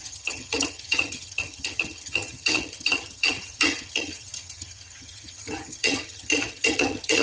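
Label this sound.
deep frying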